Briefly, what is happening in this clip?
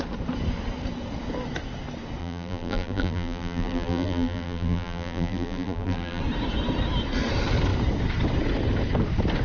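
Mountain bike rolling over a dirt trail: tyre rumble and rattling from the bike, with wind on the microphone.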